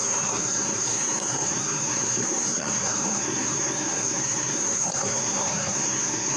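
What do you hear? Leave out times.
Forest insects droning in a steady, high, continuous buzz.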